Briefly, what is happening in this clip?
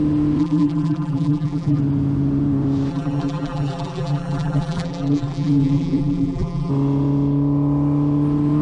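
2020 Suzuki Hayabusa's 1340 cc inline-four engine running at a steady cruise, its pitch holding nearly level with slight rises now and then.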